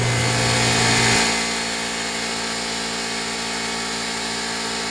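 Pneumatic angle die grinder with a small wire wheel running steadily, cleaning rust and scale off a brake caliper bracket's pad contact surfaces.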